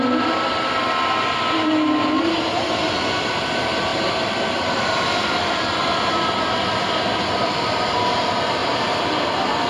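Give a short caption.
Pratt & Whitney PW1500G geared turbofan of an Airbus A220 running on the ground: a steady rushing whine.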